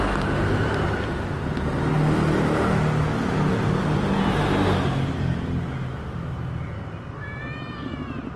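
A vehicle engine rumbles by and fades out over the first half. Near the end a stray kitten gives a few short, high, rising-and-falling meows.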